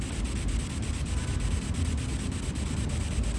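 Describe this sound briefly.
Breeze blowing across the microphone: a steady low rumble with a thin hiss over it.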